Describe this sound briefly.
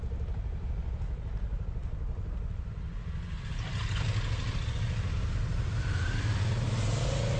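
Riding noise from a BMW C 400 X scooter heard through a windscreen-mounted camera: steady low wind buffeting on the microphone over the scooter's engine and tyre noise.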